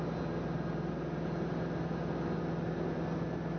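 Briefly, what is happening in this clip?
A passenger ferry's diesel engines running steadily with a droning hum as the boat manoeuvres alongside the pier.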